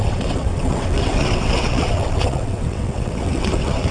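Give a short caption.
Wind rumbling on the microphone over sea water splashing and sloshing, as a hooked stingray thrashes at the surface beside a boat.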